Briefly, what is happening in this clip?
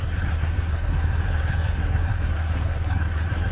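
A 2015 Ram pickup's engine idling steadily, heard from inside the cab.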